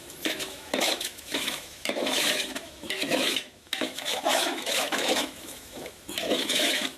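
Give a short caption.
A perforated metal skimmer ladle scraping and stirring a thick masala paste in a large metal pot, mixing in the salt.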